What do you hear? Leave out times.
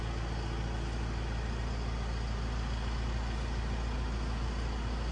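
Diesel engine of an Isuzu Elf Giga microbus idling: a steady low hum.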